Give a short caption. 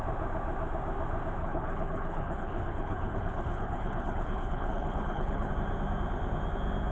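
Beko front-loading washing machine turning its drum.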